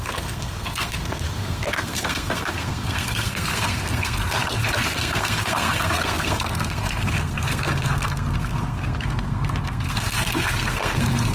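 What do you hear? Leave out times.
A husky splashing in a plastic kiddie pool, pawing at the water with its front paws and dipping its muzzle in; water sloshing, trickling and dripping.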